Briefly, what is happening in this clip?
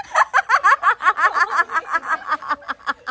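A woman shrieks in fright with high, rising-and-falling cries.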